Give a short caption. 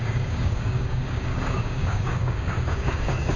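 Double-stack intermodal well cars rolling past at speed: a steady low rumble of steel wheels on rail, with the clickety-clack of wheels passing over rail joints.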